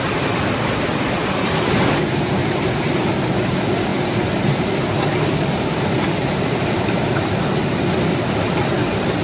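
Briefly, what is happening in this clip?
Monsoon-swollen waterfall cascading over rock ledges into a foaming pool: a loud, steady rush of water.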